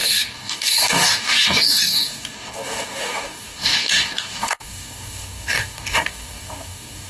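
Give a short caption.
A pug's claws scratching and tapping at a wooden tabletop as it paws at it.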